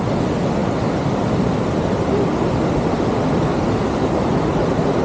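Steady rushing of a fast mountain creek tumbling over rocks.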